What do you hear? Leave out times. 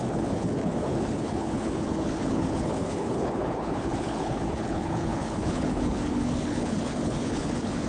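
Motorboat engine running steadily at speed under a dense rush of wind and churned water.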